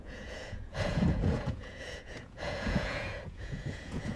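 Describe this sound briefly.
Soft rustling, clicks and knocks of a person settling into the driver's seat of a parked car, heard inside the closed cabin.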